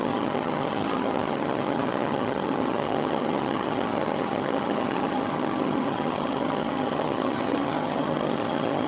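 Cold roll forming machine running, its rollers forming steel strip into a deep tray channel: a steady mechanical hum made of several tones, with a thin high whine over it.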